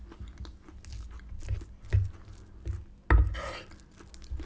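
Close-up chewing of a mouthful of creamy mashed potato with sweetcorn: soft, wet mouth sounds over repeated low pulses. About three seconds in comes a louder, sharper scrape as a metal fork scoops mash off a wooden board.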